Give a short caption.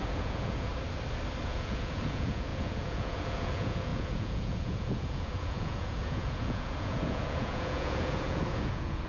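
Wind buffeting the microphone over the steady low road noise of a car driving.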